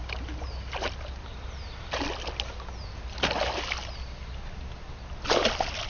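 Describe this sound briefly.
Hooked pike thrashing and splashing at the water's surface beside a landing net, in about six separate bursts of splashing, with water sloshing as the net is worked.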